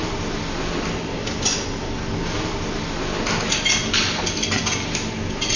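Metal medical instruments clinking against one another as they are handled on an instrument tray: a single clink about one and a half seconds in, then a quick run of clinks near the end.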